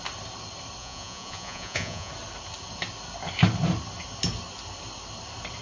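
A metal ladle working in a steel cooking pot: a few light, scattered clicks and knocks, with a duller knock a little under three and a half seconds in.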